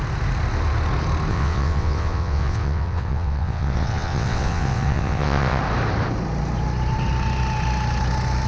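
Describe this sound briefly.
Go-kart running at speed, heard from onboard: a steady, loud low engine drone with road and air noise, chasing another kart.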